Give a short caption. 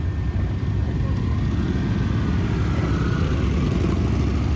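A slow procession of many motorcycles, a mix of cruisers and touring bikes, riding past with engines idling and pulling away; revs rise several times as individual bikes accelerate, over a steady bed of engine noise.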